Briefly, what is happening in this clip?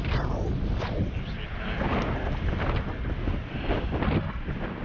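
Wind rushing over the microphone of a moving bicycle's action camera, a continuous low rumble with many short gusts and knocks.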